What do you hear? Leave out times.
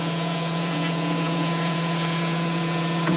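SINMIC SC-1530-4A four-axis CNC router running, its spindle giving a steady whine and hum as the bit carves a bust out of polystyrene foam. The sound grows slightly louder over time.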